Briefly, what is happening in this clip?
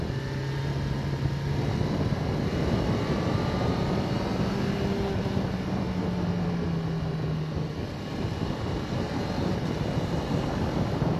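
Motorcycle engine running at road speed, its pitch rising and falling with throttle and gear changes, over heavy wind rush on the microphone.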